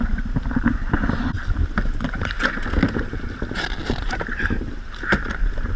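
Scuba fins and gear knocking and bumping against a plastic kayak hull as a diver seated on it handles them, the sharpest knock about two and a half seconds in. Under it runs a steady low rumble of wind on the microphone.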